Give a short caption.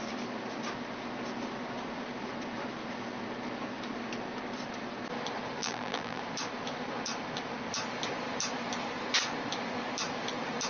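Repeated sharp clicks from the piezo pilot igniter on a gas water heater's control valve, over a steady hiss.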